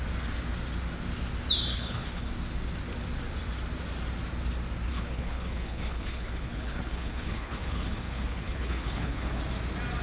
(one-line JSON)
{"title": "Minrong Park, Taipei City - Quiet little park", "date": "2014-04-27 13:16:00", "description": "Quiet little park\nSony PCM D50+ Soundman OKM II", "latitude": "25.04", "longitude": "121.54", "altitude": "14", "timezone": "Asia/Taipei"}